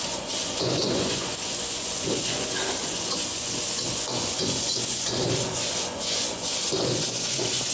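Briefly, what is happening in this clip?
Rice and vegetables sizzling in a hot wok while being stir-fried, with a metal wok ladle repeatedly scraping and knocking against the pan.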